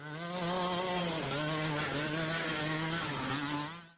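Large-scale RC monster truck driving through a mud puddle, its motor running with a pitch that steps up and down as the throttle changes, over a hiss of spray. It fades in at the start and fades out just before the end.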